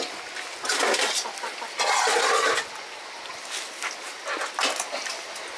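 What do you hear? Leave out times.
Metal pots and bowls being washed at an outdoor water tap: scattered clinks and knocks.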